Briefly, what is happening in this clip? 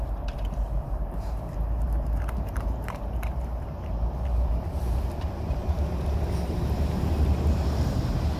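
Low, uneven rumbling noise on the microphone.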